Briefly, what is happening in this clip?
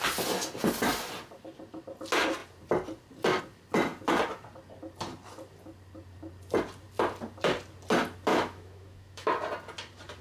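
A knife blade knocking and scraping against the bottom of a speckled enamel roasting pan as it slices through raw meatloaf mixture.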